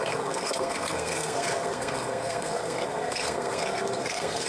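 Domestic cat purring steadily while chewing a shrimp shell, with irregular crisp clicks and crunches from the bites over the purr.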